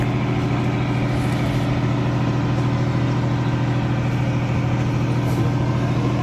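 An engine running steadily at constant speed: a low, even hum that does not change in pitch.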